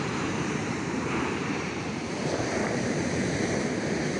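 Ocean surf breaking and washing up the shore as a steady rushing wash.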